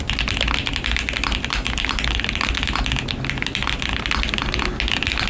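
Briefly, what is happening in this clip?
Custom gasket-mount mechanical keyboard (ai03 Polaris, POM half plate) with lubed and filmed Gateron Black Ink linear switches and GMK keycaps, typed on in a steady run of keystrokes.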